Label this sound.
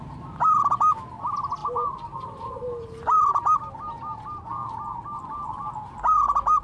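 zebra dove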